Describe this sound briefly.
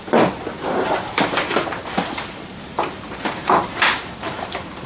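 Cardboard display panels being handled, folded and slotted together: irregular knocks, scrapes and rustles.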